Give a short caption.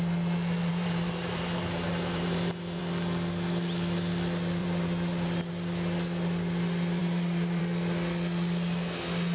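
A construction-site engine running steadily with a constant, pitched drone, over street and work-site noise.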